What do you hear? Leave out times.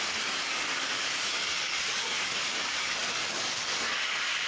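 Royal Hudson steam locomotive blowing steam from its open cylinder cocks as it starts away.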